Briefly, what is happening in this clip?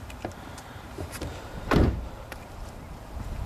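A 2011 Nissan Leaf's front door being worked: handle and latch clicks as it opens, a few scattered knocks and clicks.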